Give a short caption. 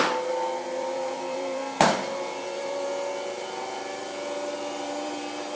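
Three sharp knocks of a baseball bouncing and being fielded, the first the loudest, over a steady background hum.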